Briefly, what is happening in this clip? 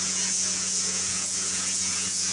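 Compressed-air paint spray gun hissing as paint is sprayed onto the car body.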